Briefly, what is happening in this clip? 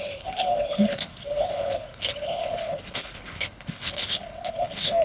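Short, sharp scraping strokes of a knife peeling green mango, coming in irregular clusters. A bird calls repeatedly in the background.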